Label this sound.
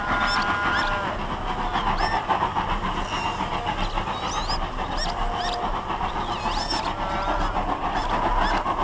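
livestock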